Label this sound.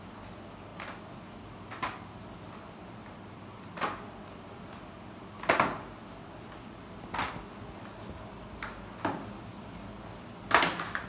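mop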